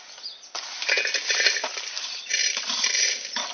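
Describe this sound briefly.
Whole dry spices scraping, rattling and clinking against a metal pan and spoon as they are dry-roasted for a masala.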